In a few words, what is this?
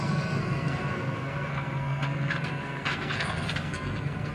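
diesel engine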